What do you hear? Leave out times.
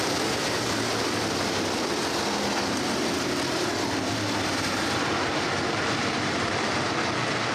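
A pack of dirt-track race car engines running together, their pitch rising and falling as the cars sweep past.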